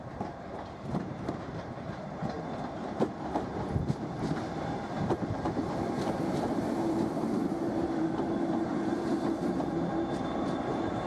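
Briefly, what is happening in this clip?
Train running past close by, its wheels knocking over rail joints with a steady high whine.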